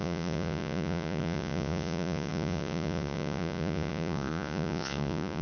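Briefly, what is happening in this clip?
Steady low hum of running machinery, pulsing slightly.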